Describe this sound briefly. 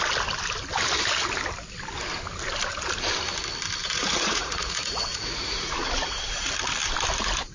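Water splashing and sloshing around a hooked wels catfish being drawn in at the edge of a flooded river, with scattered clicks and knocks.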